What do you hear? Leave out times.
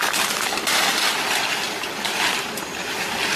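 Leafy branches rustling and crackling as they are handled, in irregular bursts.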